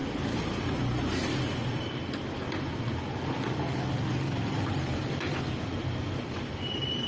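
Small clicks and scrapes of a nano USB receiver being fumbled against a desktop computer's front USB port, with two sharper clicks about two and a half seconds in and a little past the middle, over a steady low hum.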